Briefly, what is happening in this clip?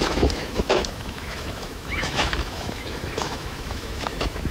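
Footsteps and handling on dry dirt and leaf litter.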